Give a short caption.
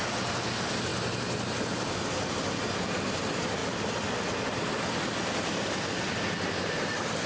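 Canadian Pacific passenger train cars rolling past on the rails, making a steady, loud noise of steel wheels on track.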